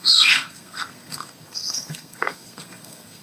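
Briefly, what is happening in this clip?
African grey parrot chicks making short, raspy begging calls ahead of hand-feeding.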